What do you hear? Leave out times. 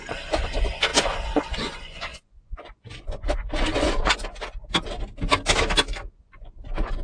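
Hands handling cables and parts at the back of a PC case: scattered light clicks, taps and rustles of cable and plastic against the steel case.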